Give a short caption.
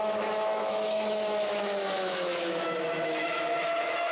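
Prototype race cars at full speed on the straight, among them the Mazda 787B with its four-rotor rotary engine.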